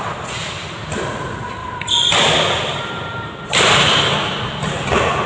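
Badminton rackets striking a shuttlecock in a fast rally, about five sharp hits roughly a second apart, the loudest a little past halfway, each ringing on in the echo of a large hall.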